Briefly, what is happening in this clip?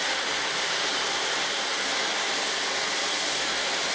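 Twin-engine jet airliner's engines at takeoff power during the takeoff roll and liftoff: a steady, loud rushing noise that holds level without rising or falling.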